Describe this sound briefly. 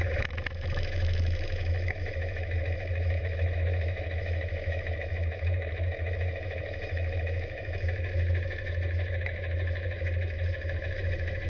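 Norton 750 Commando's parallel-twin engine running loud and low as the bike rolls slowly.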